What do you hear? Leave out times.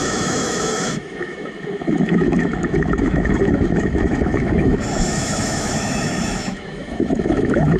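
Scuba diver breathing through a regulator underwater.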